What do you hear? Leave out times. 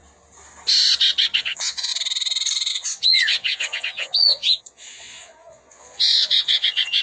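Common ioras (sirtu/cipoh) calling back and forth.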